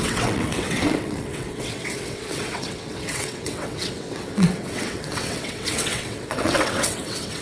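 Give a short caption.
Baby monkeys chewing and munching snacks held in their hands, faint wet chewing with scattered small clicks and crunches.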